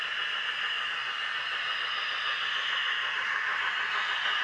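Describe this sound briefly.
Running noise of a OO gauge model train heard from the camera wagon riding on it: a steady, even hiss of wheels rolling on the track.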